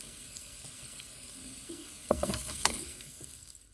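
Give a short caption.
Menudo ingredients hitting hot oil in a pan.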